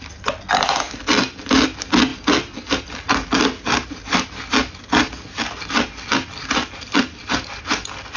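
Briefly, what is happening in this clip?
Hard clear ice cubes being bitten straight out of a silicone tray and chewed, close to the microphone.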